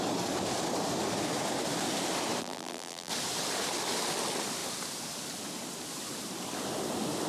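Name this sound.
surf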